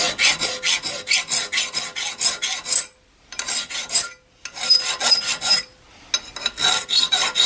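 Hand file working a small forged metal patchbox hinge clamped in a vise: rhythmic rasping strokes, about two or three a second, broken by a few short pauses.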